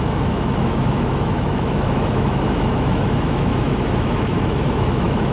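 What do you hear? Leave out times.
Single-engine light aircraft's propeller engine droning steadily with wind noise, heard from inside the cockpit on final approach to landing.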